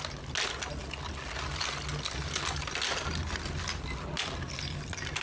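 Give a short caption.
Brittle slabs of roasted multani mitti (fuller's earth clay) clicking and clinking against each other as they are handled and sorted.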